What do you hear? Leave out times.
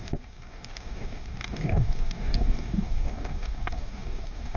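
Underwater sound through a camera's waterproof housing while snorkeling.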